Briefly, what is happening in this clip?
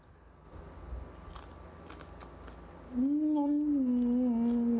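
A man chewing crispy roast pork skin, with small mouth clicks.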